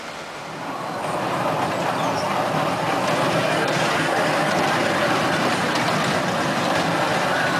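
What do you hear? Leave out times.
A children's amusement-park ride train running on its track.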